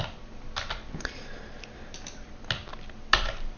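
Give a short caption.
Typing on a computer keyboard: irregular keystrokes and clicks.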